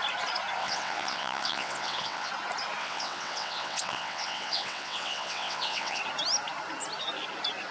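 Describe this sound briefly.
Warbler singing from a perch.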